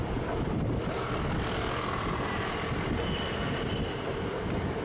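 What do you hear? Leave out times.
Urban road traffic noise with vehicle horns tooting several times.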